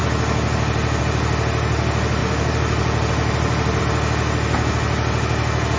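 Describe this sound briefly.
Scrap car baler's hydraulic power unit running with a steady low drone while the press crushes a car body.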